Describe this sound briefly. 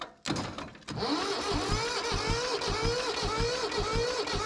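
Starter motor cranking the two-cylinder diesel engine of a long-abandoned Swaraj tractor on a cold start.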